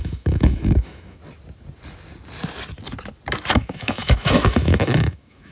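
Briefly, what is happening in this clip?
Packaging for a small model being opened and handled: paper and plastic tearing and crinkling in irregular bursts, with small clicks and scrapes and a couple of short pauses.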